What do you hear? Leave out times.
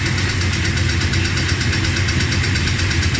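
Dodge Ramcharger's V8 engine idling steadily, with no valvetrain tick now that new pushrods and rocker shafts are fitted.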